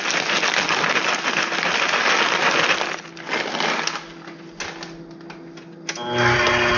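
A plastic bag of chocolate chips crinkling as the chips are shaken out and rattle into a stand mixer's stainless steel bowl for about three seconds. Near the end a KitchenAid stand mixer switches on and runs with a steady hum.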